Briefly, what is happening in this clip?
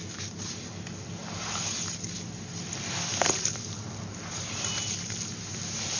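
Dry sand-cement lumps crumbling and crunching as hands crush them into a basin of water, with many small crackles over a fine steady hiss and water sloshing.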